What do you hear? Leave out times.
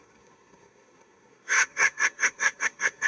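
Duck call blown close by.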